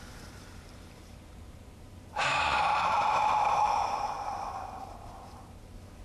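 A deep, breathy sigh out through the open mouth, starting nearly two and a half seconds in and fading away over about three seconds. It is the release phase of a breathing exercise: shoulders drawn up to the ears on a deep inhale, then let go with a big sigh.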